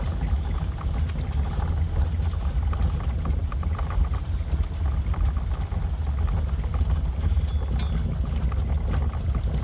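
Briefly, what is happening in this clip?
A vehicle driving along a gravel road: a steady low rumble of engine and tyres on gravel, with a few brief ticks along the way.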